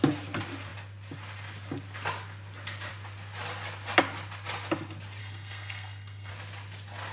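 Spatula scraping down the sides of a Thermomix's stainless steel mixing bowl: scattered light scrapes and knocks, the loudest about four seconds in.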